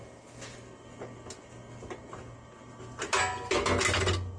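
A burst of sharp clicks and rattling clatter about three seconds in, as a stock Intel CPU cooler is worked loose and pulled off the motherboard. One of the cooler's retention clips is broken, so it sits loosely and the CPU overheats.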